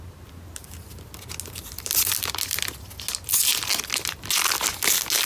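O-Pee-Chee hockey card pack's foil wrapper being torn open and crinkled by hand. It starts about two seconds in as a dense crackle, louder and sharper toward the end.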